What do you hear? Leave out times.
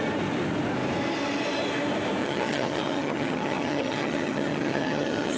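Freight train's double-stack intermodal well cars rolling past close by: a steady rumble and clatter of steel wheels on the rails, with wheels squealing now and then.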